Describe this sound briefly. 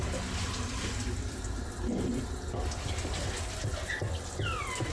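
Light taps and clicks of hands working a pie crust in a glass pie dish.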